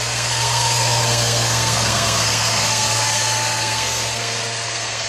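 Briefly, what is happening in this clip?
Snowmobile engine running under way through snow.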